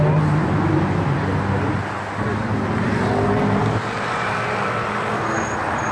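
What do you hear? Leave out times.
Road traffic: a motor vehicle engine rising in pitch as it speeds up.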